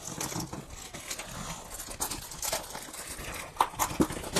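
Cardboard parcel being cut and pried open by hand: a blade scraping along packing tape, crinkling plastic wrap and cardboard rubbing, with a few sharper clicks about three and a half seconds in and a louder one near the end.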